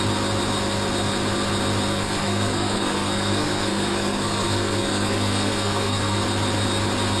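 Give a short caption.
Front-loading washing machine running a wash with water in the drum: a steady motor hum.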